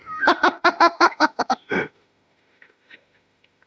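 Laughter: a quick run of about nine ha-ha pulses over a second and a half.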